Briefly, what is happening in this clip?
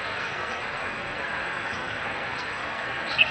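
Steady outdoor background hiss, with a few short bird calls.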